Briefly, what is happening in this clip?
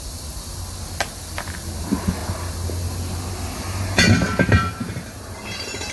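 Steel tire irons and a steel truck wheel handled on pavement: a few light clicks.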